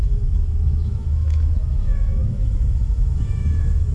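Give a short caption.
Steady low rumble of wind buffeting the microphone.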